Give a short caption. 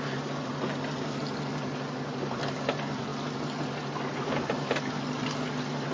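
Small fishing boat's motor running steadily, with water washing against the hull.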